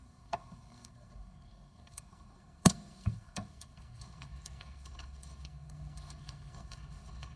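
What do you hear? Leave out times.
Sharp clicks and knocks of hands and a tool working a power wire through the firewall beside its rubber grommet under the bonnet.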